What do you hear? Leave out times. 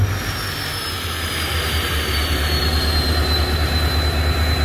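WDP4D locomotive's EMD 16-710 two-stroke V16 diesel engine starting up.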